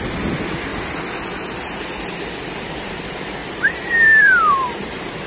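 Steady rush of a small waterfall pouring into a rock pool. About three and a half seconds in there is a single falling whistle lasting about a second, louder than the water.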